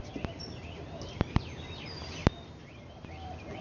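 Chickens pecking at pork in a plastic tray: sharp taps of beaks striking the tray, several in the first half second and the loudest about two and a half seconds in. Short high bird chirps sound throughout.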